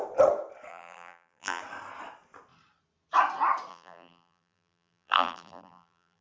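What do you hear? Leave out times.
Dogs barking: first a dog with its head raised giving drawn-out barks.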